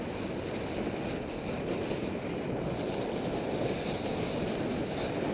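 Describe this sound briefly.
Wind rushing over the microphone of a skier's body-worn camera, with the hiss and scrape of skis running over packed snow on a downhill run.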